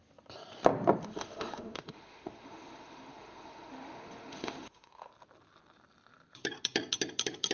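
Crackling, then a steady pouring hiss as instant coffee powder goes into a glass mug. Near the end comes a quick run of clinks: a spoon stirring the drink against the glass.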